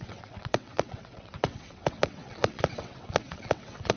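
Fireworks bursting in rapid succession: a quick, irregular run of sharp bangs, about three to four a second.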